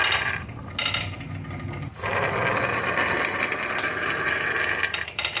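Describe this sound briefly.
Marbles and toy cars rolling down a wooden marble run.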